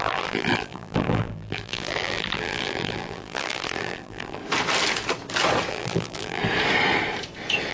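Irregular knocks and clicks with soft rubbing in between, from a solid Tannus airless bicycle tire being stretched and worked by hand onto a 20-inch wheel rim.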